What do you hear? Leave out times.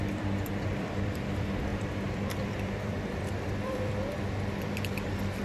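Steady low mechanical hum of running machinery, holding an even drone, with a few faint clicks late on.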